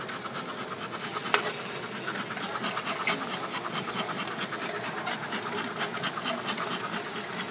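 Honeybees massed on an exposed wax comb: a faint buzz under rapid, scratchy crackling, with one sharp click about one and a half seconds in.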